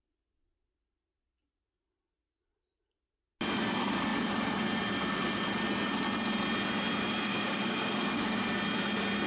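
General Technic electric food processor running, grinding raw chicken pieces with onion, coriander and spices into kofta mince. Near silence at first, then the motor's steady noise with a low hum starts suddenly nearly three and a half seconds in.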